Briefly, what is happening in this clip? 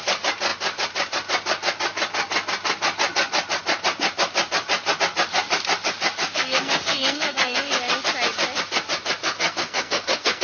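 Electric-motor-driven chaff cutter chopping green fodder stalks as they are fed in, a fast, even clatter of blade strokes that never stops.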